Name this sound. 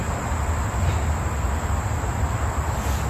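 rooster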